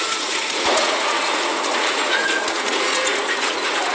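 Busy mechanical clattering made of many small rapid clicks, with one sharper knock about a second in.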